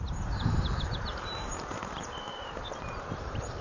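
Open-air rural ambience: a low, uneven rumble of wind on the microphone with small birds chirping in short high notes, a quick run of them in the first second and a half and scattered ones after.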